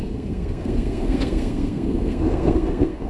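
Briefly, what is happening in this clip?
Steady low rumble of wind buffeting the microphone on an open boat at sea.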